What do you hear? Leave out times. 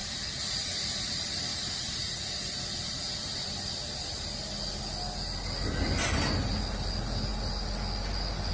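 Crickets chirping steadily.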